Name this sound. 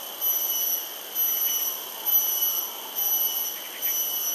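insect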